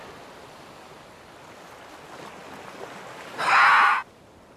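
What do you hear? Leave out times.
Ocean waves washing in slow, gentle swells.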